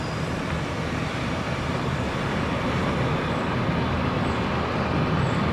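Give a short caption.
A car driving slowly, with steady engine and tyre noise that grows gradually louder.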